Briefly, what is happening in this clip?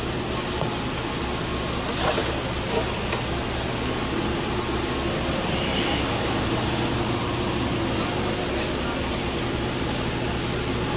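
Steady hum of fast-food kitchen equipment and ventilation running.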